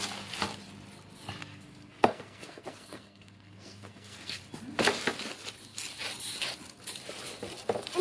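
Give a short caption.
Tissue paper rustling and a cardboard shoebox being handled as shoes are packed back in.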